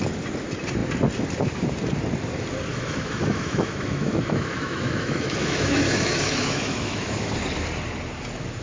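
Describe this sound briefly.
City street traffic heard from a moving bicycle: a steady rush of cars and road noise with frequent small knocks and rattles.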